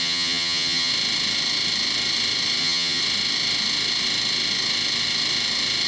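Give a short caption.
Miele WMV960 washing machine running with a loud, steady high-pitched whine over a hiss, unchanging throughout; its owner takes the noise for a fault.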